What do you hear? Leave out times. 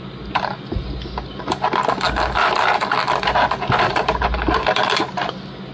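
Small plastic accessory parts clicking and rattling against a clear plastic blister tray as they are picked out by hand.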